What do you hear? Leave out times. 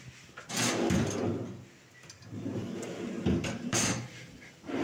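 Kitchen cabinet shutters and drawers being opened and shut one after another, over a dozen times, each a short slide or swing ending in a click or knock.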